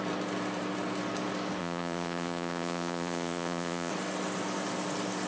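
A steady mechanical hum, like a kitchen fan, under the soft hiss of a pat of butter starting to melt and sizzle in a hot frying pan. The sizzle grows near the end as the butter begins to bubble.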